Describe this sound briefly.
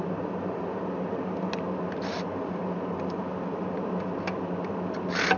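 A steady mechanical hum with a constant low tone, with a few short clicks of hand-tool work on metal scattered through it.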